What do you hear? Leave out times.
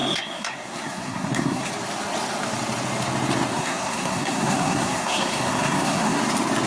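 Metal spatula scraping, stirring and chopping egg bhurji on a large flat iron griddle (tawa): rhythmic scraping and tapping of steel on iron over a steady background drone.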